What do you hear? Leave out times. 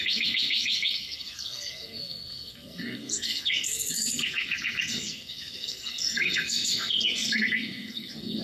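Common nightingale singing.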